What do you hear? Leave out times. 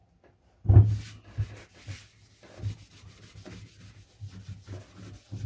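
A cloth rubbing over the wooden body of a hand plane in uneven strokes, with several louder knocks and bumps.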